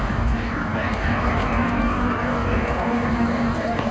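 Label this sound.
road traffic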